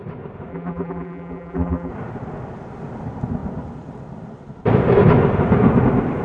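Thunder rolling over steady rain. A louder roll of thunder breaks in suddenly about four and a half seconds in and slowly fades.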